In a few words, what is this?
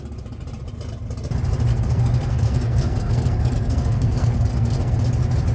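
race car engine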